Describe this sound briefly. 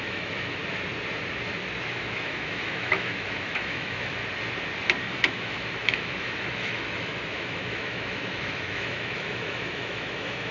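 A few sharp, scattered clicks and taps of a screwdriver working the wire terminals of an air-conditioner outdoor unit's magnetic contactor, over a steady mechanical hum and noise.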